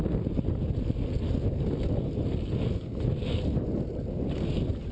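Wind buffeting the microphone of a rider-worn camera on a mountain bike riding a dirt jump line, a continuous low rumble, with the tyres on the packed dirt adding short hissing swishes about once a second in the second half.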